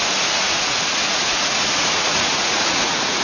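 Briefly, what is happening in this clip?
Waterfall pouring down a rock face: a loud, steady rush of falling water whose tone shifts abruptly several times.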